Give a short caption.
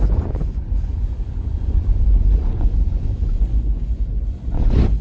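Chevrolet Kommando's straight-six engine droning steadily, heard from inside the cabin while driving on a gravel road.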